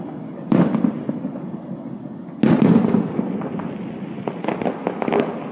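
Aerial firework shells bursting: two sharp booms about two seconds apart, each trailing off in echo, then a quick run of smaller pops about two-thirds of the way through.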